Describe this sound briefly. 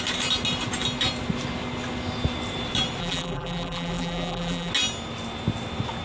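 Rings and metal bangles on a hand clinking against a steel plate as the hand mixes and scoops rice.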